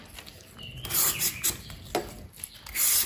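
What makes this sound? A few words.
vegetable peeler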